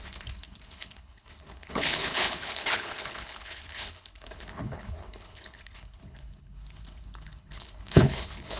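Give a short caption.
Crisp packets and their fused foil-plastic sheets crinkling as they are lifted, turned and laid out by hand, in irregular rustling bursts.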